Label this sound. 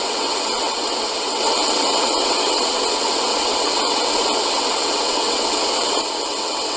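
FM radio static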